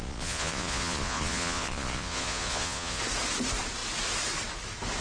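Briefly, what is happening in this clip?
Rummaging through a trash container: continuous rustling with scattered knocks as items are handled, over a low rumble.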